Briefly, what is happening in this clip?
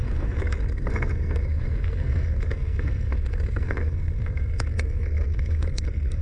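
Mountain bike being ridden, heard close up: a loud steady low rumble of wind on the microphone, with frequent small clicks and rattles.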